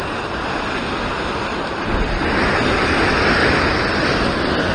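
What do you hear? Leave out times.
Ocean surf breaking and washing over a rock ledge, with wind buffeting the microphone.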